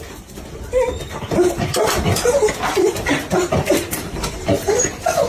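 Corgi whining and yipping in short, rapid cries, starting about a second in, with clicks and scrabbling mixed in: an excited greeting of its returning owner.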